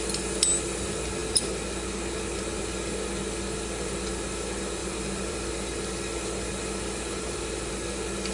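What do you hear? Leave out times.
Occasional metal clinks and taps of hand tools and parts being handled.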